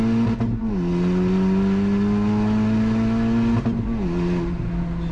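Honda Civic Type R FK8's 2.0-litre turbocharged four-cylinder under hard acceleration, running with only a catless downpipe and no rest of exhaust. It is very loud inside the cabin. The engine note climbs steadily, drops at an upshift about half a second in and again about three and a half seconds in, climbs again after each, then falls away near the end as the throttle closes.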